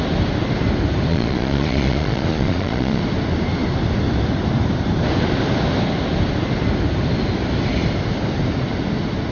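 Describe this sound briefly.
Wind blowing over the microphone, a steady low rumble, with the wash of surf behind it.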